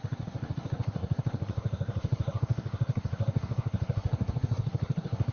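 Yamaha Mio scooter's single-cylinder four-stroke engine idling with a steady, rapid exhaust beat, through a muffler being bored out (bobok) for a deeper, bassier sound.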